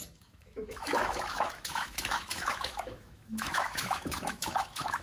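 Hands splashing water in a bubble-filled bathtub: quick, irregular splashes in two runs, with a short pause a little past halfway.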